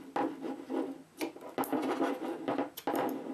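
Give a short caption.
Pliers working the nickel connecting strips off 18650 lithium-ion cells: bursts of metallic clicking, snipping and scraping.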